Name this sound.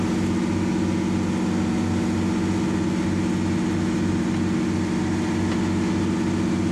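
boat engine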